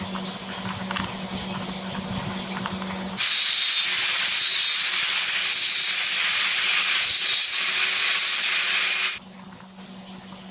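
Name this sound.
hiss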